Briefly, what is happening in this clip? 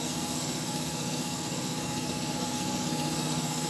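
HVLP spray gun hissing steadily as it sprays acrylic primer.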